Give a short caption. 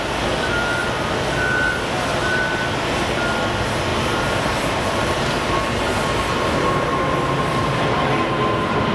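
Boeing 777-200ER's twin GE90 turbofans at takeoff thrust as the jet rolls, lifts off and climbs away.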